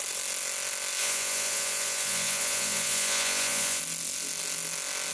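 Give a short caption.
TIG welding arc from a Jasic AC/DC TIG welder burning on aluminium strips: a steady, loud hiss with a fixed hum through it, the current just turned down to 60 after running too hot.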